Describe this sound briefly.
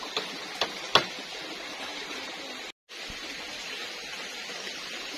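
Steady high-pitched hiss of forest ambience.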